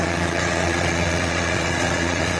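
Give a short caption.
Fire engine's motor idling steadily while it feeds the hose lines.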